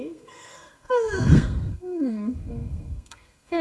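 A woman's voice making wordless puppet-character sounds: about four drawn-out hums or sighs, each falling in pitch, with breathy sounds between them.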